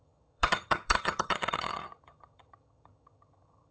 Sound effects > Objects / House appliances
FOLYProp-Blue Snowball Microphone, CU Snail Shell, Clatter Nicholas Judy TDC
A snail shell clattering.
Blue-brand, Blue-Snowball, clatter, foley, shell, snail